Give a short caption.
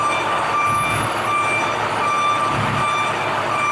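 School bus reversing.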